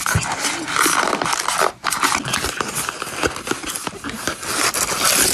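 Small cardboard box being opened by hand: card scraping and sliding as the inner tray is pushed out of its sleeve, with irregular light taps and paper rustles.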